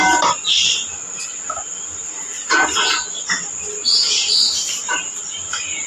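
Light handling sounds of burger bun tops being set onto sauced chicken fillets on a plastic tray, with a few soft taps and rustles, the clearest about three seconds in. A steady high-pitched tone runs underneath.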